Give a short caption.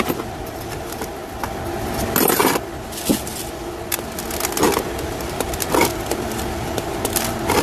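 Coarse granite potting grit (masato) rattling and clicking as it is poured and worked around a small succulent being potted up. Scattered small clicks and short rustles.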